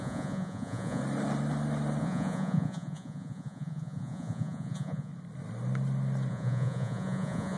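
Jeep Cherokee XJ's engine revving under load as it crawls over rock ledges: two long pushes, each rising, holding for a couple of seconds and falling back, with a short blip between and another rise near the end.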